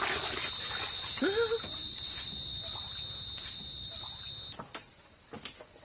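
A steady high-pitched whine with one short rising-and-falling vocal call about one and a half seconds in; the whine and the background cut off abruptly near the end.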